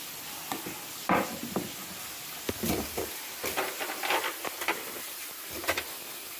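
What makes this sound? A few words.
hand tools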